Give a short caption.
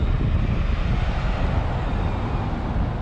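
Road traffic passing: cars and an articulated city bus driving by, a steady rumble of engines and tyres.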